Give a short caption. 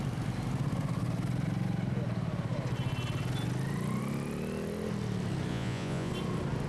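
Engine and road noise from a vehicle moving through city traffic.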